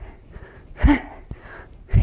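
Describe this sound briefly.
A woman breathing out hard with each rep of weighted crunches.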